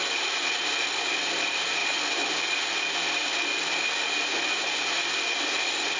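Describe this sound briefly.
Homemade gravity-fed metal band saw running, its blade sawing through a round aluminum bar.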